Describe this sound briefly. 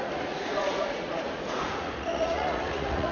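Sports hall ambience during a break in play: a steady murmur of voices with scattered sharp knocks and taps throughout.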